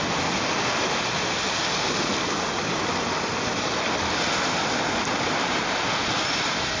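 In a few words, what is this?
ocean waves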